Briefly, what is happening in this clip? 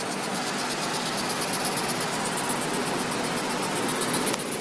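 Single-cylinder horizontal model steam engine running steadily on steam.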